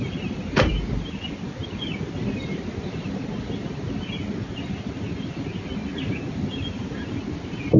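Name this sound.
ambient background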